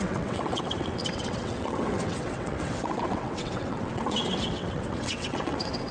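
Tennis rally on a hard court: six sharp racquet strikes on the ball, about a second and a quarter apart, with short high sneaker squeaks on the court surface between the shots.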